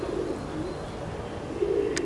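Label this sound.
pigeon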